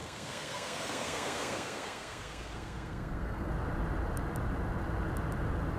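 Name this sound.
ocean waves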